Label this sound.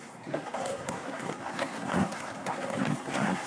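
jet ski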